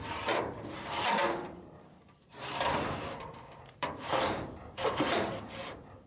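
Aluminium loading ramps scraping metal on metal as they are slid back into the stowage slot under a car trailer's deck, in three long drags.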